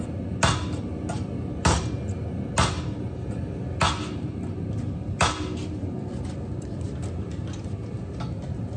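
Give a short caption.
Hand hammer striking the red-hot jaws of blacksmith's tongs over an anvil horn.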